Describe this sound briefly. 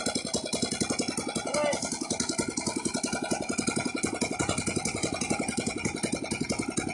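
New 18 hp, 460 cc single-cylinder gasoline engine running on a test, with no load on its bare output shaft.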